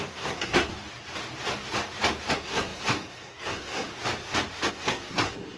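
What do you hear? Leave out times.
A leafy banya broom (venik) beaten again and again against a person's body on the steam-room bench.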